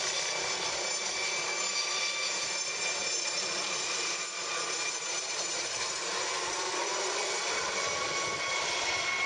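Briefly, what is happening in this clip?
Yorkshire Air Ambulance MD 902 Explorer twin-turbine helicopter climbing away overhead at take-off power.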